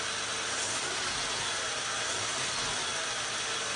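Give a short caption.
A 1962 Cadillac's 390 V8 starting from cold. It catches almost at once and settles into a steady idle.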